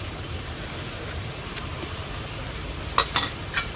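Fish and baked beans frying in a wok, a steady sizzle, with a sharp metallic clink just under two seconds in and three more in quick succession near the end from a metal utensil.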